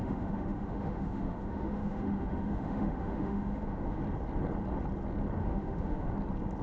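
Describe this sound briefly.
Steady wind rumble on a bicycle-mounted camera's microphone as the bike rolls along at riding speed, with a steady low hum underneath.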